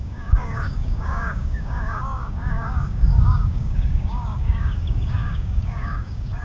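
Crows cawing, about a dozen harsh, wavering calls in quick succession, some overlapping. A single sharp knock sounds just under half a second in, louder than the calls, over a low rumble.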